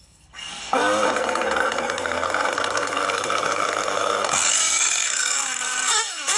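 Nitro-fuelled Picco engine of a Mugen Seiki MRX-6 RC car comes in suddenly about half a second in and holds a steady high rev for about three and a half seconds. It then drops away and is revved in quick throttle blips, two or three a second.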